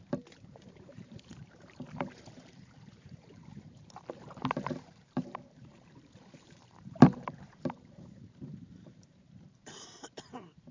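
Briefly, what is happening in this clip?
Kayak paddle strokes on a Jackson Coosa fishing kayak: blades dipping and splashing through the water, with scattered sharp knocks.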